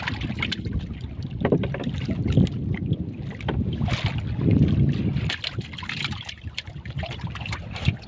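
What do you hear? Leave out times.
Wind buffeting the microphone on a small fishing boat, mixed with irregular knocks and handling noise as a hand-hauled longline brings a fish aboard.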